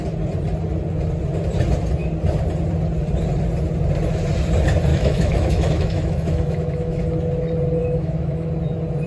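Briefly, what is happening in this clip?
Inside an articulated city bus under way.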